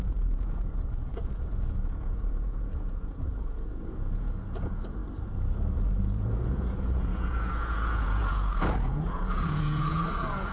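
Dash-cam recording from inside a moving car: loud, steady low rumble of engine and road noise. A high squeal comes in about seven and a half seconds in, and there is a single sharp bang about eight and a half seconds in.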